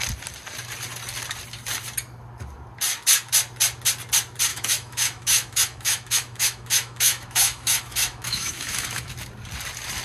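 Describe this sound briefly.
Aluminium foil crinkling and rustling as a smoked pork butt is wrapped in it.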